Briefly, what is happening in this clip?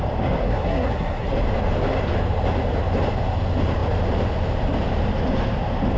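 KiHa 40 diesel railcar running along the line: a steady rumble of engine and wheels on rail, with a few sharp clicks of the wheels over rail joints.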